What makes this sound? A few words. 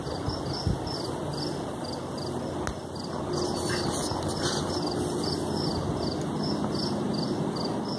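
cricket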